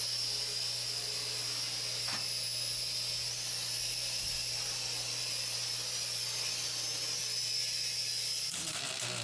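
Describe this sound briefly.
Small toy quadcopter drone flying, its propeller motors making a steady high whine.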